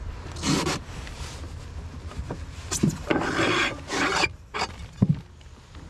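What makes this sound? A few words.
handling noise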